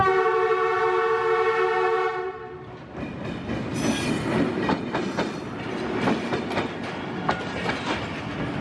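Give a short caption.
ZCU-20 diesel-electric locomotive running loud as it comes by close.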